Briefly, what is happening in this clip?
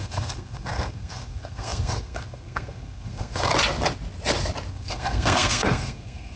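Boiled, plant-printed paper pages rustling and sliding as they are turned over and laid down on a wooden table, in scattered soft bursts with a few sharper ones.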